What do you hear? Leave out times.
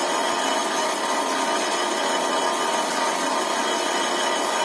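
Old metal-turning lathe running steadily, its four-jaw chuck spinning a metal workpiece, a continuous mechanical din with a rubbing, sawing-like edge.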